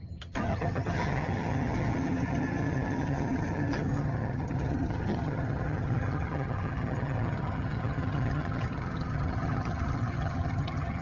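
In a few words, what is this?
outboard motor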